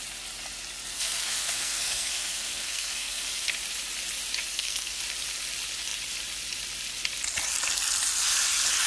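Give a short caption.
Vermilion rockfish fillets sizzling and frying in hot fat in a skillet.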